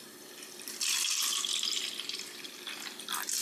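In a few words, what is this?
pouring liquid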